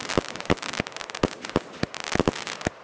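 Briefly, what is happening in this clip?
A Dumbum X-Shape fan-shaped firework battery (category F2) firing.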